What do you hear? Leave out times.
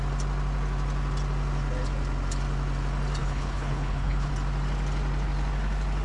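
Fendt tractor engine running steadily, heard from inside the cab.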